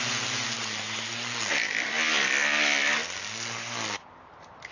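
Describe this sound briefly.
Cordless electric string trimmer running, its motor whine with the hiss of the nylon line cutting grass.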